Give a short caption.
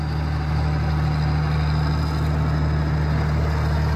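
White 2-105 tractor's six-cylinder diesel engine running as the tractor drives.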